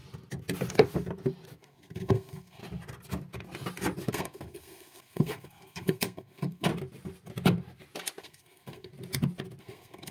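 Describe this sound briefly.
Irregular knocks, taps and light scraping of chipboard wardrobe parts being handled and fitted, with a few sharper clicks among them.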